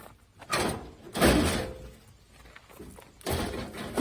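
Rusted sheet-steel front fender of a 1981 Camaro being wrenched loose from the body by hand: a series of metal clunks, creaks and scrapes, the sharpest bang right at the start and more bursts about a second and a second in and again near the end.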